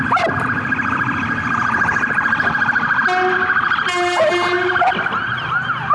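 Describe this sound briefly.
A Belgian Malinois-mix police dog whining in a fast, continuous run of high, rising-and-falling cries.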